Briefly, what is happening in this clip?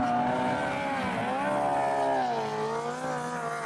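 Race car engines at full throttle, climbing in pitch and dropping back at each gear change, with the pitch swooping down and up again as cars brake, downshift and pass.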